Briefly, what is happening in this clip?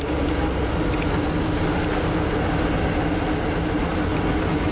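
Inside a Scania N250UD Enviro400 MMC double-decker bus under way: a loud, steady hum from the air-conditioning unit covers most of the engine and ZF gearbox sound, with road and body noise beneath it.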